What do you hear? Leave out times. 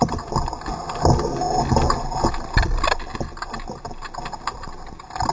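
Underwater sound through a camera housing.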